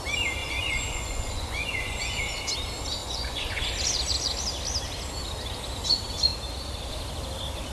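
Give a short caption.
Songbirds singing throughout, with rapid trills and short high chirps coming and going, over a steady low background noise.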